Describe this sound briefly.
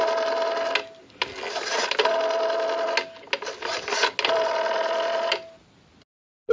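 Telephone call-progress tones.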